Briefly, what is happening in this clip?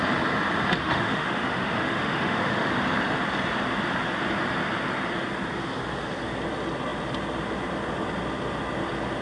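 Car driving at steady speed, heard from inside the cabin: a continuous blend of engine and tyre-on-road noise.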